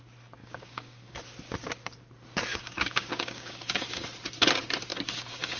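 Paper bag crinkling and rustling as the engine's valve lifters are put into it, with scattered light clicks and taps.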